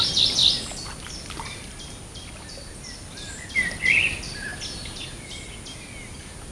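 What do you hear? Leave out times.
Songbird calling.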